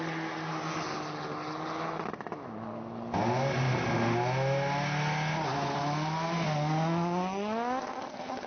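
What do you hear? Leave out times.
Tuned hatchback engines revving hard at a drag-strip launch and accelerating away, the pitch climbing and dropping again with each gear change, with a high tyre squeal at times.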